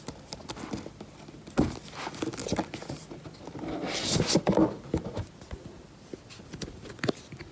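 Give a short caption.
Hands handling a cardboard iPad box and its plastic wrap.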